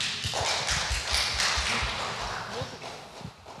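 Handling noise: a rustling hiss with soft, irregular low thumps that fades after about three seconds.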